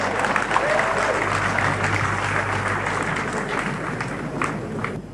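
A church congregation applauding, with a few voices mixed in, dying away about a second before the end.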